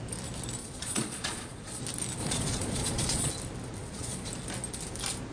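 The metal coins and sequins of a belly dance coin scarf jingling and clinking as its ends are handled and tied, in irregular flurries that stop shortly before the end.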